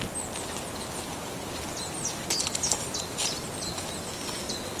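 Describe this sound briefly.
Small birds chirping in quick series of short, high notes, in two spells.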